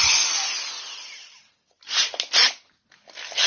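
Makita HP0300 corded hammer drill's 320-watt motor running at speed, then released and spinning down to a stop over about two seconds. A few faint handling sounds follow near the end.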